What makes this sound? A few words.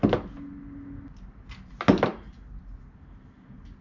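workbench handling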